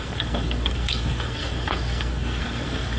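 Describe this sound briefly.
Close-miked chewing of a bite of honey barbecue rib.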